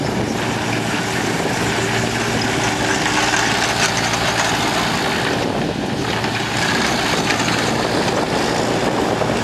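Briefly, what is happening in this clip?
New Holland E26 mini excavator's diesel engine running steadily while the machine tracks and works its boom, with hydraulic and track noise.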